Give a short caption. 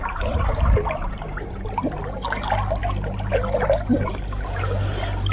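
Shallow river water trickling and gurgling around the legs of a wading angler.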